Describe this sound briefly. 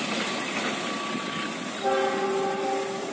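Diesel freight train passing close.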